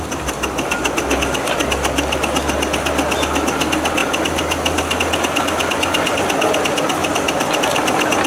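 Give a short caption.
Live-steam model Ivatt 2-6-2 tank locomotive working under load.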